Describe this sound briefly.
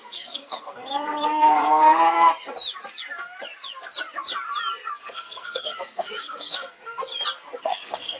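Chicks peeping in high, quick calls almost without pause.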